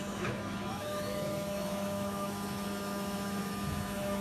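Haas VF-2SS CNC vertical machining center running with flood coolant on: a steady machine whine made of several tones over a hiss of coolant spray. Some of the higher tones rise in pitch about a second in and then hold steady.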